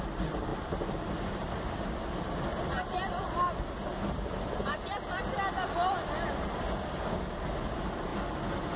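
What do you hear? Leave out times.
Vehicle engine and tyre noise heard from inside the cab while driving on a wet dirt road, loud and steady.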